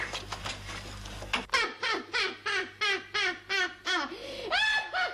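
A woman's loud, rhythmic cackling laugh, a quick run of 'ha' syllables about three a second, each falling in pitch, starting about two seconds in; it is the wild laugh of a character played as mad. Before it, shuffling over a low hum.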